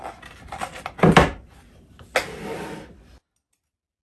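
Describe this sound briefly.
Hands handling fabric and a plastic embroidery hoop on a table.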